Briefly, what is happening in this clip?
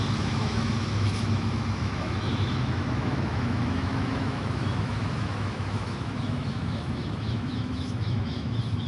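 Steady outdoor street ambience: a continuous low rumble of road traffic.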